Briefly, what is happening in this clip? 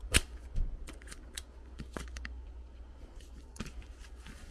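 Irregular clicks, taps and light metallic rattles of hands and tools working among wiring and sheet-metal brackets inside an air handler cabinet.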